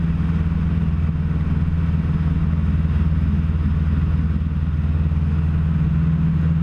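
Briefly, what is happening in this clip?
Challenger II ultralight's engine and propeller droning steadily in cruising flight, the engine note shifting slightly a few times.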